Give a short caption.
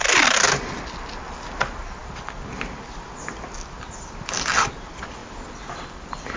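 Adhesive tape pulled off the roll in three short rips.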